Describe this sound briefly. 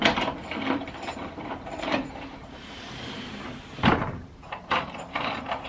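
A glass entrance door and the metal gate bolt lock fitted at its base being worked by hand: a run of sharp metal clicks, knocks and rattles as the bolt is slid and the door is opened and shut, with a couple of quieter pauses.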